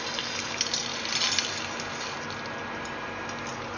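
Roasted grated coconut, dried chillies and garlic sliding and being scraped out of a nonstick frying pan onto a ceramic plate: light scraping with scattered clinks of the pan against the plate, over a steady low hum.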